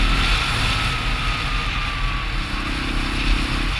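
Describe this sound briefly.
Dual-sport motorcycle engine running on the road under heavy wind rush.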